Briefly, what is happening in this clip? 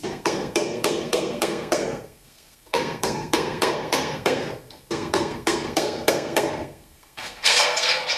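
Hammer driving staples to fasten electrical cable to the wooden framing, in several quick runs of sharp blows with short pauses between.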